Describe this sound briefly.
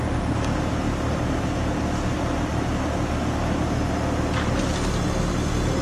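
Lennox Merit 14HPX heat pump outdoor unit running with a steady mechanical hum and rushing noise, during its defrost cycle in freezing weather.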